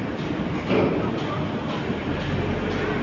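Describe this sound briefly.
CHM-1400 roll-to-sheet paper sheeter running in production, four reels of 65 gsm offset paper unwinding into the cutter, giving a steady, dense mechanical clatter.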